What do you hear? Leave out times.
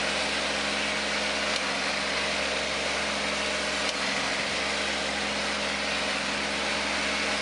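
Kubota compact tractor's diesel engine running steadily under load as it pulls a ridging plough through the soil.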